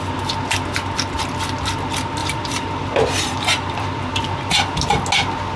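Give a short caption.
Scattered clicks and taps of a kitchen knife and hands on a plastic cutting board while mirugai clam meat is cleaned and trimmed.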